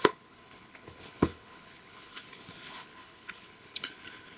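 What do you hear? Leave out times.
Hands handling a cardboard Blu-ray box set and its packaging.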